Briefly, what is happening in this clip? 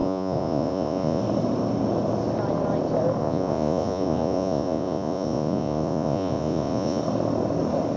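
Aircraft engines running steadily.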